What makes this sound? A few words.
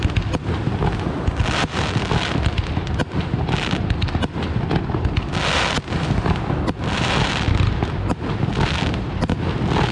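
bangs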